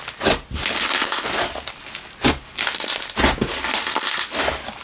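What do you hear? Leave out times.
Crunchy green slime being stretched, folded and squeezed by hand, giving off irregular crackles, crunches and sizzles.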